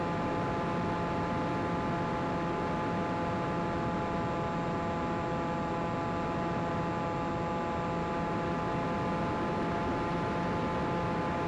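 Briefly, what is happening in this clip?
Flying wing's electric motor and propeller, recorded by the onboard camera, whining at an even pitch at constant throttle over steady wind rush.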